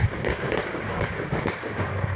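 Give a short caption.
Fireworks display heard up close.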